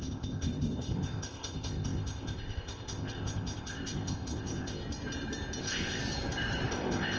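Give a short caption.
Level-crossing warning bells ringing rapidly and evenly as the signal lights flash and the gate arms come down, over a low rumble of road traffic.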